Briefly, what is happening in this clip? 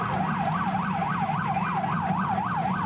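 Ambulance siren in a fast yelp.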